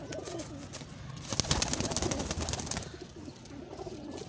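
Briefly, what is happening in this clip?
Domestic pigeons cooing softly.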